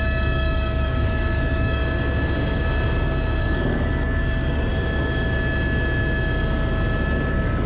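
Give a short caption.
Helicopter running steadily in flight.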